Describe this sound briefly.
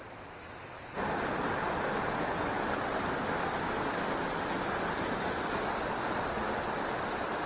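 Steady rush of falling water from a waterfall, a continuous even noise with no voices.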